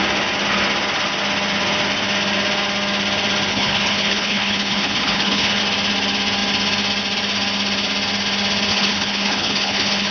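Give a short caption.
Mung bean peeling machine running steadily: a constant motor hum with the hiss of beans moving across its vibrating mesh sieve screens.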